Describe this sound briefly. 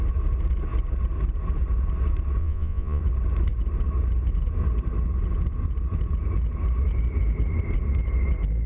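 Wind rushing over an action camera's microphone on a fast road-bike descent: a steady, loud, low rumble of buffeting.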